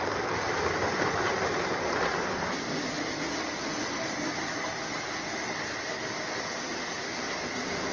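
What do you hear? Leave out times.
Model railway train running along its track, its small electric motor whirring and its wheels rattling over the rails with a thin steady whine.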